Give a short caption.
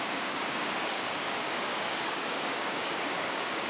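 A river rushing steadily, an even wash of water noise with no other events.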